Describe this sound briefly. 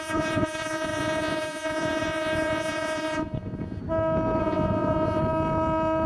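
Air horn of the GT22 diesel lead locomotive.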